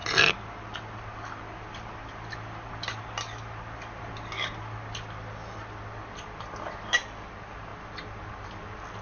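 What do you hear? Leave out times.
Eating sounds of fried fish and rice taken by hand from a glass bowl: scattered sharp clicks of mouth smacks and chewing.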